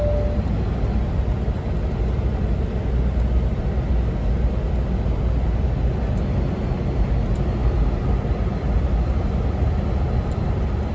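Semi-truck driving down a long grade: steady low engine and road rumble heard inside the cab. A short single tone sounds briefly at the very start.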